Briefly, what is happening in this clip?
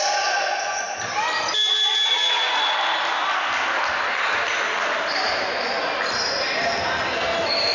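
Basketball bouncing and being dribbled on a wooden gym floor during play, with sneakers squeaking and players' and spectators' voices calling out, all echoing in a large sports hall.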